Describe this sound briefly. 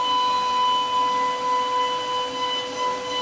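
CNC router spindle running steadily with a high, even whine while its bit carves into a wooden door panel, over a rough cutting noise that swells and eases as it cuts.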